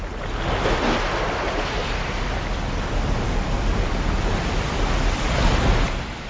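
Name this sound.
noise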